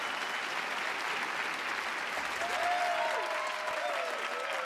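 Audience applauding: a dense, steady patter of many hands clapping, with voices cheering and calling out over it from about halfway through.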